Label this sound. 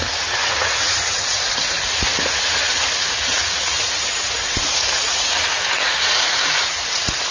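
frying food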